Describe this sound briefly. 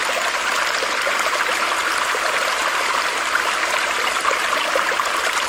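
Water running steadily in a garden koi pond, an even, unbroken rush of moving water with no changes or pauses.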